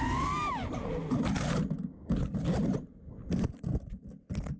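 FPV quadcopter's brushless motors whining, the pitch rising and then falling with the throttle, followed by a string of short, rough, choppy bursts. The sound cuts off abruptly near the end.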